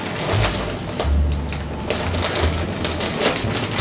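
Plastic packaging bag crinkling and rustling as it is opened by hand, with irregular crackles throughout.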